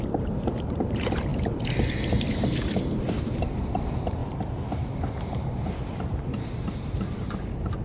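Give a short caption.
Wind buffeting the microphone in a steady low rumble, with scattered clicks and scuffs of gear handling and footsteps on wet sand.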